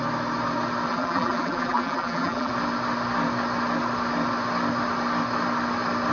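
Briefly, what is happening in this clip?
A few light clicks.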